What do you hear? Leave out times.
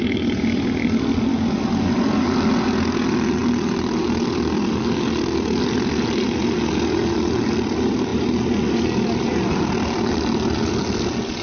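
A pack of quarter-midget race cars running laps together, their small engines making a steady, continuous drone.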